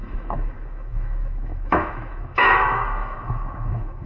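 Two sharp cracks in a paintball game, about two-thirds of a second apart. The second is the louder and leaves a metallic ring that fades over about a second.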